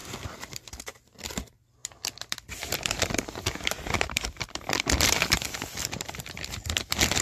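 Clear plastic bag of model-kit parts crinkling as it is handled, with a short pause about a second in.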